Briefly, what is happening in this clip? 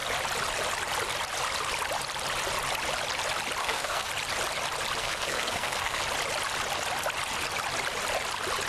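Steady, unchanging rushing noise like a running stream, with a faint low hum beneath it.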